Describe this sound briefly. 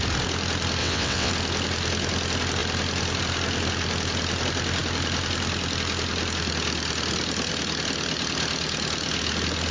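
Lycoming IO-320 four-cylinder air-cooled aircraft engine with its propeller, running steadily at low idle on its first run after a rebuild.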